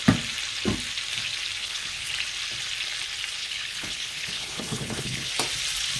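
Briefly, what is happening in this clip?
Cauliflower and greens sizzling steadily in a nonstick frying pan as they are stirred, with a few sharp knocks and scrapes of a slotted spatula against the pan.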